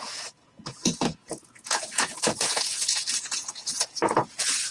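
A box cutter slits the plastic shrink wrap on a sealed box of trading cards, a brief hiss at the start. The wrap is then torn off and crumpled, a dense run of sharp crinkling crackles.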